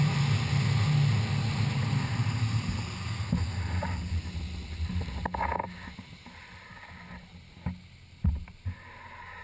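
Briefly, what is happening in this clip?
Ski boat's engine running at towing speed with water and wind rushing past, a loud steady drone.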